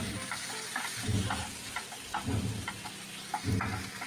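Spatula scraping and tapping against a nonstick frying pan as onions and paste are stirred, in strokes about once a second, over the sizzle of the onions frying in oil.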